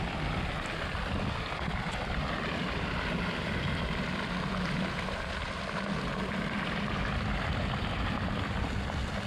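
Steady rush of water from fountain jets splashing into a pool, with rain falling; a brief knock a little over one and a half seconds in.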